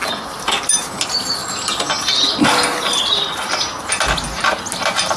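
A 14mm spanner clicking and clinking against the mounting bolts and body of a Honda CB400N's front brake caliper as the bolts are undone and the caliper is worked loose. The sound is a series of sharp metallic ticks, one loud one about half a second in and a quick run of them near the end.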